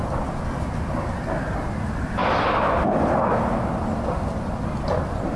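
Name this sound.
outdoor ambience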